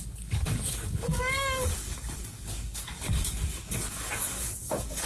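A domestic cat meows once, a short call that rises and falls, about a second in. A few low thumps sound around it, the loudest about three seconds in.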